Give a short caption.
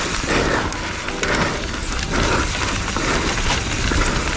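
Mountain bike ridden fast down a rough trail: a steady low rumble of wind on the microphone with frequent irregular rattles and knocks from the bike over the ground.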